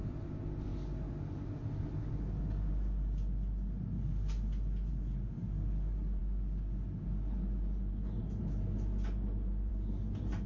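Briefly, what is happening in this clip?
Sydney Trains Millennium electric train heard from the driver's cab while running: a steady low rumble with a held motor hum.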